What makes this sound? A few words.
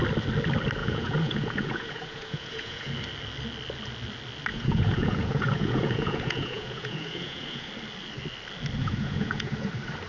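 scuba bubbles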